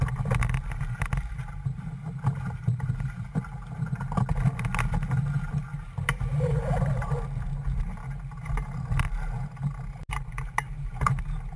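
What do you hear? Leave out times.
Wind buffeting the microphone and water rushing along the hull of a C&C Corvette 31 sailboat under way in a chop, as an uneven low rumble.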